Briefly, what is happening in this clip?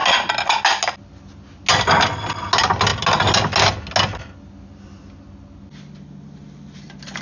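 Ceramic plates and bowls clinking and clattering as they are set down and stacked on a cupboard shelf, in repeated short bursts with pauses between them.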